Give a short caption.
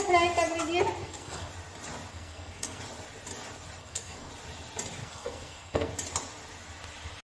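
A steel spatula stirring and scraping chickpeas and potato pieces in an aluminium kadai, with repeated clinks and scrapes against the metal pan.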